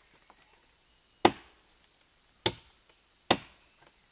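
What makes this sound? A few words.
machete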